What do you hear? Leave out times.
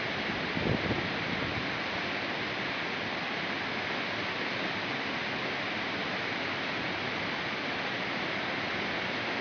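Waterfall pouring over rocks into river rapids: a steady, even rush of white water.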